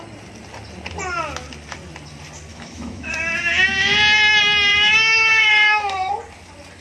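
A short call that falls in pitch about a second in, then a long, high, steady call lasting about three seconds from about three seconds in, wavering slightly in pitch. This drawn-out call is the loudest sound.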